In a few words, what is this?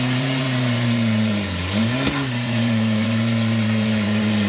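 buggy engine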